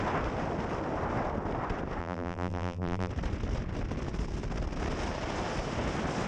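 Wind buffeting the microphone over the deep, steady rush of a boat underway at speed, with no clear engine tone.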